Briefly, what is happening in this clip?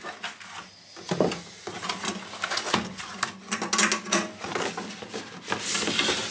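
Cardboard box being handled: the flaps are opened and the box is pulled up off the metal ammo can inside, with irregular rustling, scraping and light knocks.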